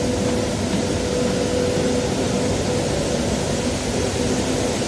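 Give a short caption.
Steady rushing noise of a maize milling plant's machinery running, with a constant mid-pitched hum.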